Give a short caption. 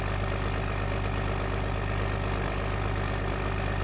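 2007 Dodge three-quarter-ton's 5.9-litre Cummins straight-six turbodiesel idling steadily through 7-inch exhaust stacks, shortly after a cold start at about −14 °F.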